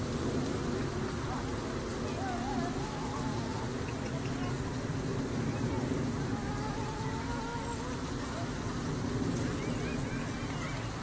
Tempelhofer Feld, Berlin, Deutschland - wind, field ambience
place revisited while quite some activity of people is audible
(Sony PCM D50, DPA4060)
8 November 2014, 17:05